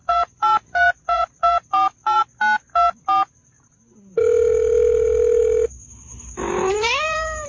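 Phone keypad tones: about eleven quick two-tone beeps at slightly differing pitches, as if the cat's paw pads were buttons being dialled, then a steady tone with a hiss lasting about a second and a half. Near the end a cat meows once, rising in pitch.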